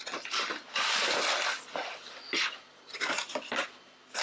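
Rustling and crinkling of shredded brown paper packing as hands dig through it in a cardboard box, in several separate bursts with short pauses between. A short sharp knock right at the start.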